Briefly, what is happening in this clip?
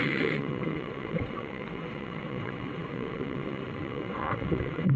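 Scuba diver breathing through a regulator underwater.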